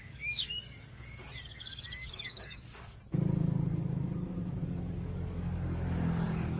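Birds chirping over a steady high-pitched tone; about three and a half seconds in, the sound cuts abruptly to a louder low engine-like hum that swells and then fades near the end.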